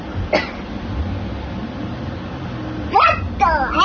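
A girl's short, loud wordless vocal exclamations in quick succession near the end, with pitch falling. A single faint click about half a second in.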